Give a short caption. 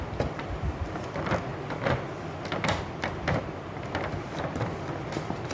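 Cardboard toy box being handled and opened by hand: irregular clicks, taps, scrapes and rustles of the cardboard and packaging. The handling is busy.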